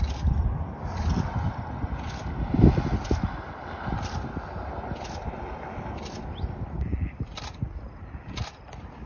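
Thunderstorm ambience: a low rumble of distant thunder that swells about two and a half seconds in, mixed with wind noise on the microphone. Faint ticks come about once a second throughout.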